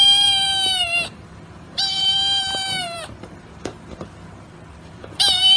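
A kitten meowing three times. Each meow is long and high, lasting around a second or more, and drops in pitch at its end.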